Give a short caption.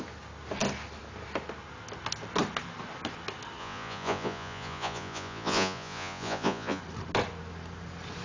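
Plastic tiles of a Rubik's Magic Master Edition folding puzzle being flipped and folded on a table: a run of irregular clicks and taps, with about five louder ones.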